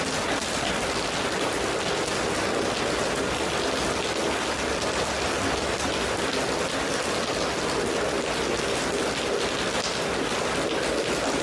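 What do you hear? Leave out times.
Steady rain falling on a wet, water-covered paved street.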